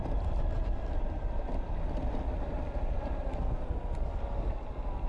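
Motorcycle running under a steady, heavy low rumble of wind and engine noise, with no break. A short, sharp high-pitched sound cuts in near the end.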